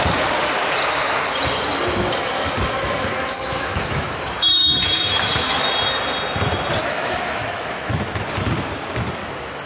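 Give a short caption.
Basketball being bounced on a court during play: repeated knocks of the ball.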